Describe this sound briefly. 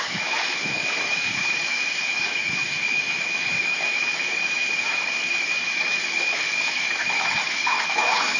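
Electric walk-behind power trowel running with its pan turning on wet concrete: a steady rushing noise.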